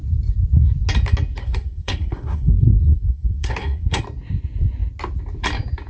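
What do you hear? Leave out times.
Irregular metal clicks and scrapes from a chainsaw combination wrench being fitted and turned on the spark plug of a Husqvarna Rancher 460 chainsaw, loosening it, mixed with the rattle of the plastic air-filter cover being handled.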